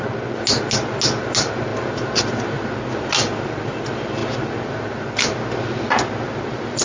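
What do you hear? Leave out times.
A deck of tarot cards being handled and a card pulled out.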